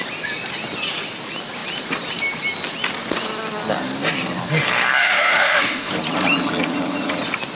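Birds calling in the tree canopy, with a sharp click about three seconds in and a loud, harsh rasping burst lasting about a second around four and a half seconds in.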